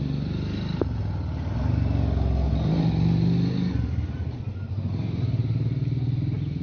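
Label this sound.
engine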